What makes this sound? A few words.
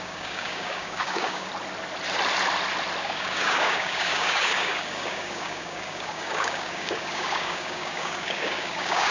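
waves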